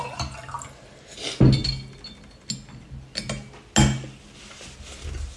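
Tableware knocking and clinking at a dinner table: two sharp knocks about two seconds apart, with a few lighter clicks of a fork against a ceramic bowl between them.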